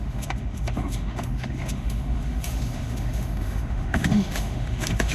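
A person chewing and biting into pizza, soft scattered mouth clicks, over a low steady hum.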